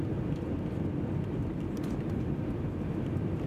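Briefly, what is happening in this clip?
Cabin noise inside an Airbus A320 on final approach: a steady, deep rumble of the engines and rushing airflow, unchanging throughout.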